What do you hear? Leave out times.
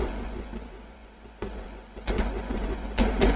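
Computer keyboard typing, a few faint, scattered key clicks against near silence.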